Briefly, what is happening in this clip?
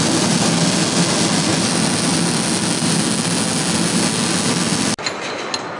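Robotic arc welding of a motorcycle frame: a loud, steady sizzling hiss from the welding torches.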